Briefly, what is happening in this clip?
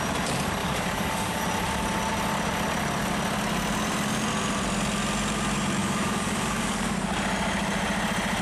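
Fire engine's Detroit Diesel Series 60 running steadily.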